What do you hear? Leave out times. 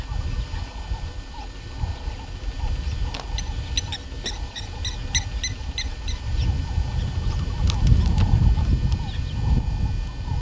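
Impala rams sparring.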